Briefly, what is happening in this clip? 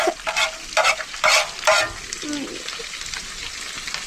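Fish sizzling steadily as it fries in a pan.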